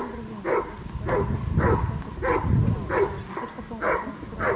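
Hovawart barking steadily at a helper holding a bite sleeve, as in the hold-and-bark of protection work. About ten sharp barks come evenly, roughly two a second.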